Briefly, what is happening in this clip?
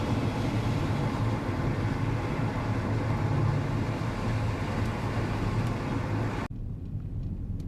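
Steady in-cabin noise of a vehicle driving on a wet highway: engine hum and tyre and road rush.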